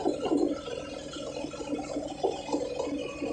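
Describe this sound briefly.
Cab noise of a Mahindra Jeeto mini truck on the move: a steady drone with irregular rattles and knocks from the cab.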